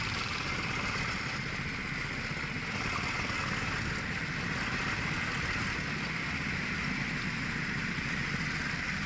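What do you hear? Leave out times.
Racing kart engine running steadily, heard through the driver's helmet-camera microphone.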